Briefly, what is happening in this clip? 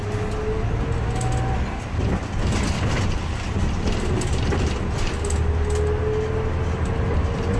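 Inside a city town bus: a steady low engine rumble, with a drivetrain whine that rises in pitch each time the bus pulls away and accelerates, several times over.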